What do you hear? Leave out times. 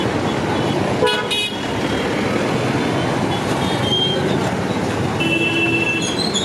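Busy road traffic running steadily, with vehicle horns tooting in several short blasts.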